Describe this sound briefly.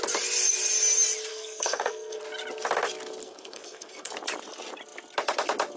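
Pneumatic nail gun shots and knocks of lap siding boards being nailed up, some singly and some in quick runs.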